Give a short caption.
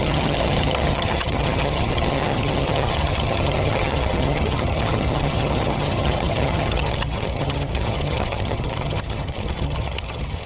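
Riding noise from a bike-mounted action camera on a road bicycle: wind on the microphone and tyres rolling on tarmac, with a run of light clicks and rattles. It is the 'funny noise' the rider blames on a broken spoke in the rear wheel.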